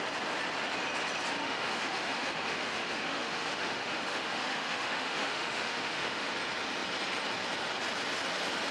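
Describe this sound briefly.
Freight train of open box wagons rolling past at low speed behind two BLS Re 4/4 electric locomotives, its wheels clattering steadily over the rails.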